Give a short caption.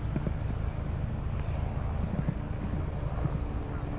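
Penny board wheels rolling over the wooden boardwalk planks: a steady low rumble, with voices of people nearby.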